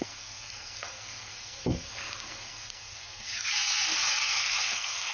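Beetroot and onion sizzling faintly in oil in a hot pan, with a few sharp knocks, the loudest about one and a half seconds in. Near three and a half seconds in, water poured from a glass hits the hot pan and sets off a loud hiss that fades near the end.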